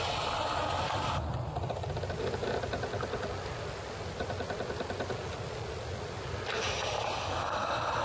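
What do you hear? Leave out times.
Footsteps and rustling on a gravel forest path, with handheld-camera handling noise. Faint and uneven, with a few sharp clicks.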